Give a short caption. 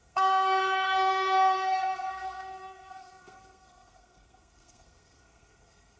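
Horn of a departing Hyundai Rotem electric train.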